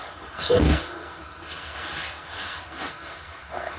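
A single dull thump about a second in as a down sleeping bag is dropped onto a carpeted floor, followed by faint rustling of its nylon shell as it settles flat.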